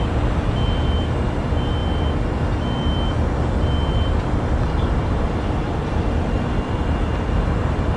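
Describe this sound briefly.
MPI MP36PH-3C diesel locomotive of a FrontRunner commuter train running slowly through a yard, with a steady low engine rumble.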